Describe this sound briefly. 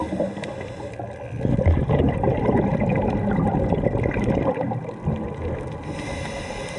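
Scuba diver breathing through a regulator underwater.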